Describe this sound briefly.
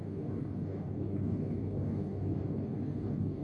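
ATR 72-600 turboprop in flight, heard inside the cabin next to its Pratt & Whitney PW127 engine and propeller: a steady, loud drone with a strong low hum.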